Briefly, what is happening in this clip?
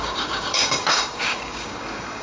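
A sharp kitchen knife cutting the crust off a slice of tiger bread and knocking on a wooden chopping board.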